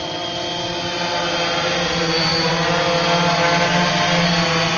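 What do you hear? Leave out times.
Quadcopter drone's rotors buzzing in flight.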